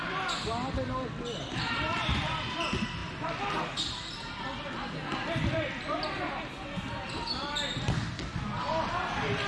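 Echoing din of a busy indoor sports hall: many voices calling and chattering at once, with the thuds of volleyballs being hit and bouncing on hardwood courts every second or two.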